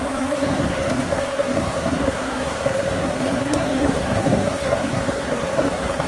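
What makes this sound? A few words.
honey bees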